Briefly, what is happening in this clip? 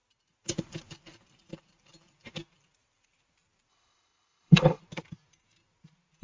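Scattered sharp clicks and knocks of a metal hard-drive tray and its mounting screws being handled and fastened, in irregular clusters with silent pauses between.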